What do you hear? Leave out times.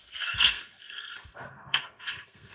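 Hand work on copper pipe and tools: irregular scraping and rustling.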